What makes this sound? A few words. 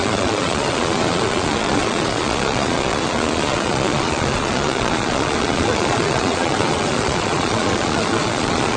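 floodwater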